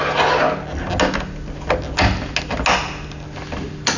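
A soft rustle, then four sharp clicks and knocks spread over about three seconds: a wooden window sash and its metal hinge fittings being handled as it is hooked back onto the frame's stoppers.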